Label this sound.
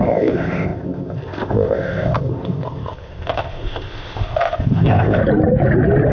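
underwater bubbles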